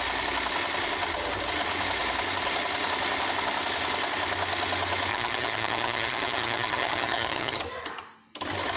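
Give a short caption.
Usha Janome Dream Stitch electric sewing machine running steadily, its needle stitching a zigzag seam through cotton cloth.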